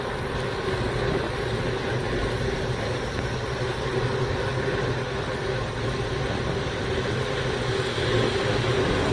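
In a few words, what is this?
bicycle ride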